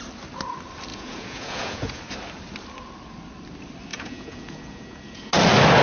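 A hunting rifle shot about five and a half seconds in, sudden and loud, followed by a long fading echo through the woods. Before it there is only faint rustling with a few light clicks.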